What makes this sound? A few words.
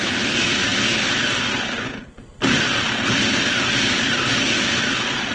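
food processor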